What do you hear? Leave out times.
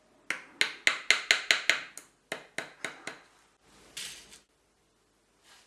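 Shoemaker's hammer tapping on sole leather held on a shoe last.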